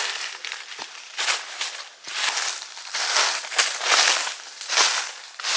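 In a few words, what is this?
footsteps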